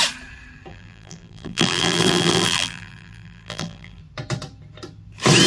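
Power drill with a star (Torx) bit backing screws out of a microwave's sheet-metal back panel, in short runs. The motor whines up to speed and runs for about a second at a time: one run is ending as the sound begins, one comes in the middle, and another starts near the end. Light clicks of handling fall between the runs.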